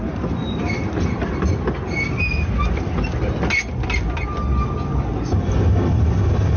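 Narrow-gauge railway carriage rolling over the track: a steady low rumble with clicks from the rail joints and points, and brief high wheel squeals, one about two seconds in and a longer one about four seconds in.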